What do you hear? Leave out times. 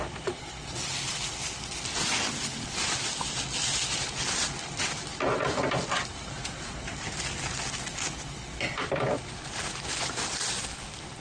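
Plastic wrapping of a ration cutlery kit crinkling and rustling as gloved hands open it and handle the packets inside.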